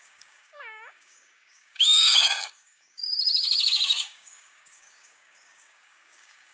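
Pony whinnying: two loud calls in quick succession, the second falling in pitch with a quaver, after a fainter short call about half a second in.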